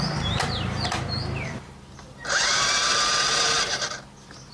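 Two sharp clicks as the battery is plugged in, then the RC crawler's electric drive motor spins up with a whine for about a second and a half, its wheels turning freely in the air with the truck upside down.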